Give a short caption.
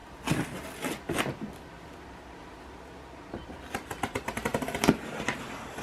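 Knife blade cutting through packing tape along the seam of a cardboard box.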